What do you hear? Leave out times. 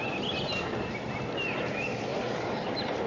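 Small birds chirping and warbling close by over the distant steady hum of a small outboard-powered racing boat's engine.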